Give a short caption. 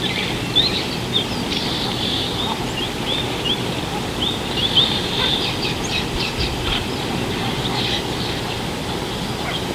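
Wild birds calling.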